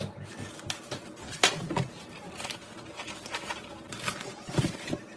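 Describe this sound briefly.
Plastic cling wrap crinkling and a foam food tray knocking on a stainless steel tray as a pack of sea bream heads is handled: irregular sharp clicks and rustles.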